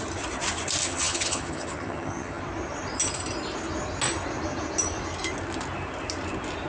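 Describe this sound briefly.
Knife cutting through a crisp deep-fried spring roll on a wooden chopping board.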